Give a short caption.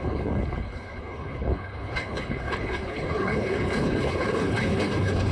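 Railroad speeders (small track motorcars) rolling along the rails, their small engines running and steel wheels clicking over the rail joints.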